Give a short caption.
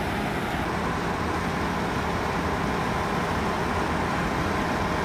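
CLAAS Lexion 780 combine harvester running steadily while cutting oilseed rape: a constant heavy machine drone with a few held tones.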